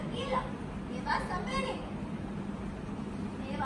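Speech: a few short spoken phrases from performers on stage, over a steady low hum.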